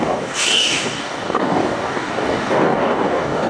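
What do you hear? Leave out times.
Heavy Mercedes-Benz Actros tanker truck's diesel engine running as it pulls away.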